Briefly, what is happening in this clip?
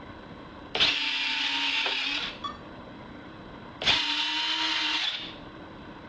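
Turnigy electric landing-gear retracts on a model jet whirring as the gear cycles up and down.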